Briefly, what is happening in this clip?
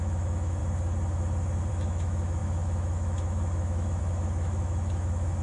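An engine running steadily at idle, a loud low hum that does not change.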